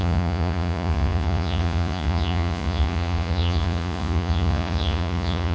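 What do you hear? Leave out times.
Outdoor ambience.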